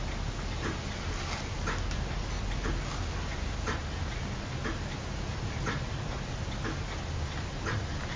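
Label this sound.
ticking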